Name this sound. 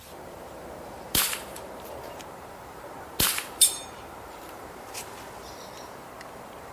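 air pistol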